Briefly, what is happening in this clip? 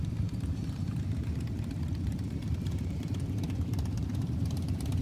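A crowd of Harley-Davidson V-twin motorcycles running together in a slow-moving, stop-and-go column, a steady loud low engine rumble of many bikes idling and rolling at walking pace.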